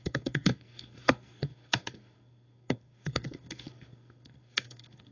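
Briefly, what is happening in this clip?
Typing on a computer keyboard: quick runs of keystrokes broken by short pauses, over a faint steady low hum.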